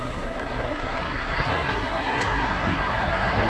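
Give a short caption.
Truck on the move: steady engine and road rumble, with a few faint knocks and clicks.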